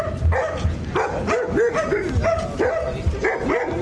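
A dog barking and yipping repeatedly, about two or three short calls a second, each rising and falling in pitch.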